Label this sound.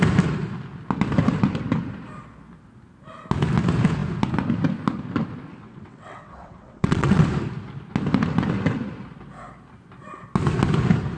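fireworks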